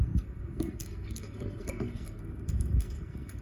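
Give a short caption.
Crispy pork rinds handled in a ceramic bowl and dipped in vinegar: scattered light crackles and clinks against the bowl.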